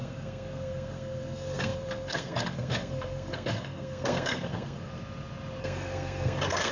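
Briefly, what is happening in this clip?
JCB 3DX backhoe loader's diesel engine running steadily while the backhoe bucket digs into soil, with repeated knocks and scrapes from the bucket and its linkage scattered through.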